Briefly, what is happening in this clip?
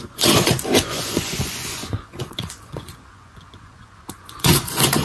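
Packing tape on a cardboard box being slit with a knife and torn open, with scraping and rustling as the box is handled and turned over.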